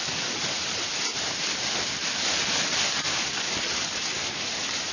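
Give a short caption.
Tall dry grass rustling continuously as a herd of cattle walks through it.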